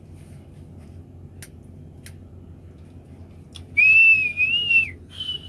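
A man whistling: one wavering note lasting about a second, starting about three and a half seconds in, then a shorter steady, slightly higher note near the end, over a low steady hum.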